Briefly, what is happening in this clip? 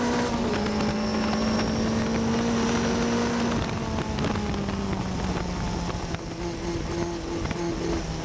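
On-board sound of a 1960 Cooper T53 Lowline's engine at racing revs, its pitch climbing hard and dropping back at each gear change as the car accelerates. Wind and road noise rush over the open cockpit throughout.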